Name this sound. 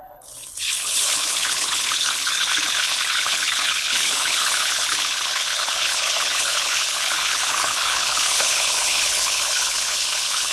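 frying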